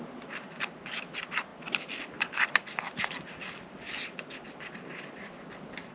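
Small scissors snipping through the leathery shell of a ball python egg: a run of quick, irregular snips and crinkles.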